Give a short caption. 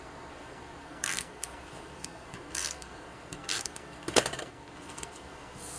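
Pieces of cardstock being handled and slid on a cutting mat: several short, separate paper rustles and light taps.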